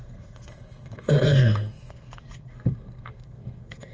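A person clearing her throat once, a short low sound falling in pitch, followed about a second later by a single light tap.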